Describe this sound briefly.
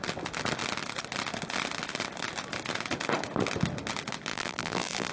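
New Year's fireworks and firecrackers going off in quick succession: a dense run of sharp bangs and crackles.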